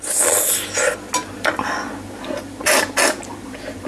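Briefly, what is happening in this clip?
Close-up wet sucking and slurping as soft raw crab meat, pickled in fish sauce, is sucked out of pieces of blue swimming crab shell, with a few sharp crackles. It comes in short irregular bursts.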